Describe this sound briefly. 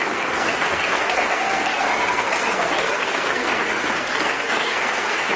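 Audience applauding steadily.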